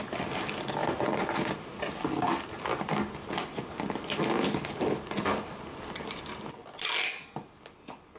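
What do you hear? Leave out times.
Paper, tissue and cardboard rustling and crinkling as a box is packed.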